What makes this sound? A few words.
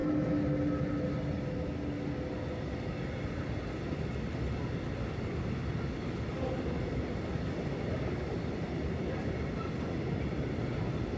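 freight train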